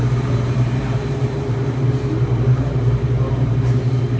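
Steady low mechanical hum with a faint higher tone above it, unchanging throughout: the background hum of the room's machinery.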